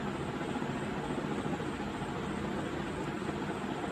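Steady low background hum and hiss with no distinct events.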